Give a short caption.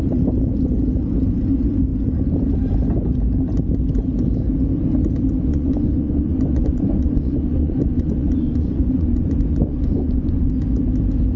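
Steady low rumble of riding noise picked up by a camera on a moving bicycle.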